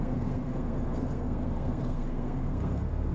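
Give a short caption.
Mitsubishi Fuso Aero Star (QKG-MP37FK) city bus under way, its diesel engine droning low and steady.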